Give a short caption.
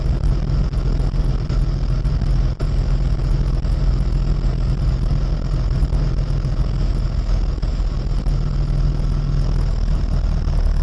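Harley-Davidson Road King's V-twin engine running steadily at highway cruising speed, heard on board the bike.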